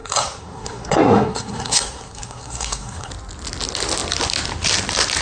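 Dense plastic shrink film wrapped around cardboard player boards being torn open and crinkled by hand: irregular crackling, loudest about half a second in and again near the end.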